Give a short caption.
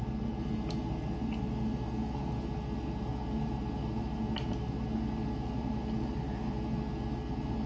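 Steady low hum of a switched-on 3D printer, with a few faint clicks from the rotary knob of its LCD controller as it is turned and pressed to scroll the menu.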